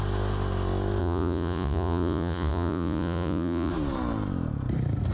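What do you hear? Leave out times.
A vehicle engine revving hard.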